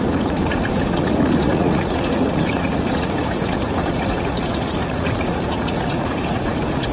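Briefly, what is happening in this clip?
Small forest stream trickling steadily.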